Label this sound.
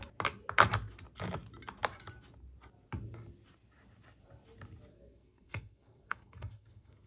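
toy car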